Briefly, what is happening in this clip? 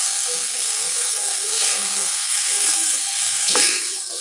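Water spinach sizzling in a wok as a spatula stirs it, with sharp clicks now and then as the spatula strikes the wok.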